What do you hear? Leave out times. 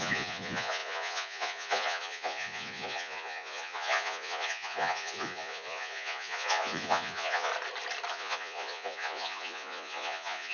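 Red silicone-coated wire whisk beating a thin custard mix of egg yolks, milk, sugar and cornflour in a bowl: continuous fast sloshing and light clicking of the whisk against the bowl.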